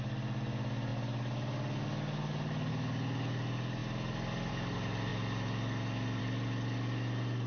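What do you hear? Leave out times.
Truck engine running steadily as the truck drives, heard from inside the cab.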